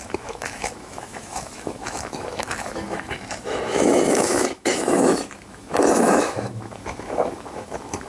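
A person slurping saucy Chinese glass noodles off a wooden spoon: two loud slurps, about four and six seconds in, with wet chewing and lip-smacking clicks around them.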